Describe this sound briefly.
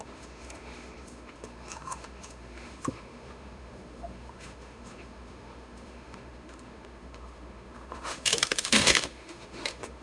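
Cubes of shaved ice being bitten and chewed: crisp, irregular crunches scattered through, with a few louder bursts of crunching.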